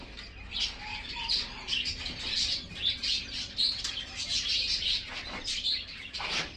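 Small cage birds chirping and chattering continuously in an aviary. Near the end come a couple of knocks as a branch perch is set into the wooden cage.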